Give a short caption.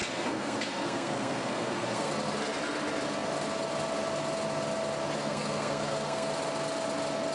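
VC999 QS8 K8 automatic belt vacuum chamber packaging machine running.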